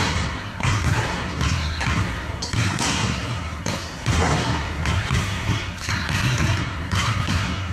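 Basketballs being dribbled on a hardwood gym floor, a run of sharp, irregularly spaced bounces.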